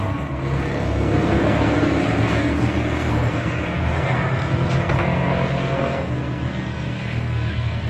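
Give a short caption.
Street stock race cars racing past the grandstand, the pack's engines running hard throughout. The sound swells each time cars go by.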